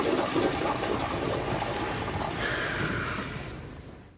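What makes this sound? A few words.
toilet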